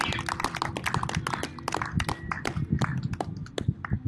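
Scattered applause from a small audience, individual hand claps several a second, thinning out near the end, with a few voices among them.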